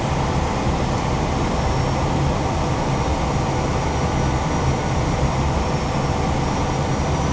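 Steady cockpit noise of an Airbus A320 on final approach: a low rumble and rush of airflow and engines, with a faint high-pitched tone above it.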